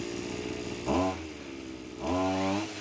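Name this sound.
brush cutter engine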